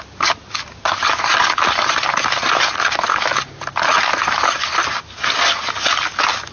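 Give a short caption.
A small plastic spoon scraping and stirring chocolate candy powder in the plastic tray of a Kracie Nerunerunerune kit, a gritty scratching as the powder is worked into a paste.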